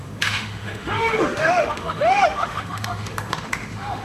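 A pitched baseball struck by a wooden bat: one sharp crack about half a second in. It is followed by people shouting and calling out, which is the loudest part, and a few short sharp clicks near the end.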